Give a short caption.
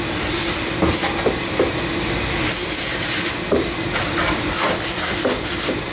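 Rocket motor mount being pushed and turned inside the body tube.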